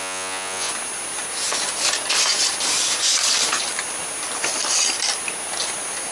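A sheet of paper rustling and being handled as it is put down on a workbench, with small plastic parts handled, over a faint steady ticking of a clock.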